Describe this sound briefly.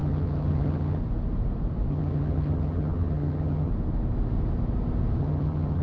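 Steady road and engine noise of a car cruising on the motorway, a heavy low rumble with a faint steady hum.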